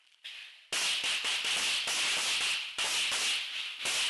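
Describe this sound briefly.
Pistol fire at close range during an IDPA stage.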